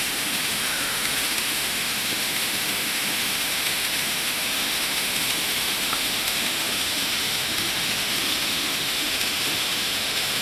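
N-scale model train, two diesel locomotives pulling a string of covered hopper cars, running steadily along the track: an even, hiss-like whir of the motors and the wheels on the rails.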